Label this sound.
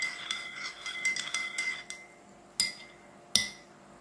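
spoon and mug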